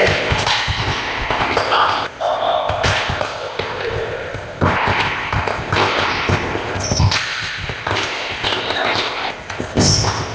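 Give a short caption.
Ball hockey play in a large gymnasium: hockey sticks clacking against each other and the ball, and the ball knocking on the hardwood floor, net and walls in a quick, irregular run of sharp hits. Players shout and call out throughout.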